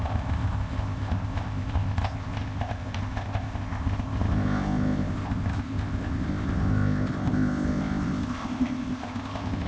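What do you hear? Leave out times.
Hooves of a carriage horse clip-clopping steadily on the paved street.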